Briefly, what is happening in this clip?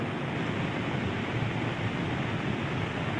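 Floodwater of a swollen river rushing and cascading over a broken concrete bridge deck: a steady, unbroken rush of water.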